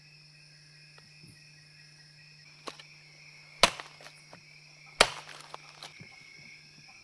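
Steady chorus of night insects, with two loud sharp cracks about a second and a half apart just past the middle.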